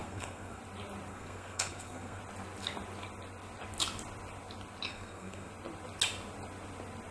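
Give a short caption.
Close-miked mouth sounds of chewing chicken curry and rice.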